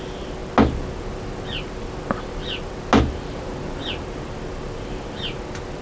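Two sharp knocks, about a second in and again about three seconds in, with a lighter tick between them. A bird makes short high falling chirps every second or so throughout.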